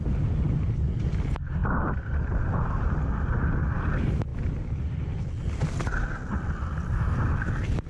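Wind buffeting the camera microphone over the rumble of a Haibike Nduro 8 electric mountain bike's tyres on wet, loose gravel during a fast descent, with a rushing hiss that comes and goes and a few sharp knocks as the bike hits stones.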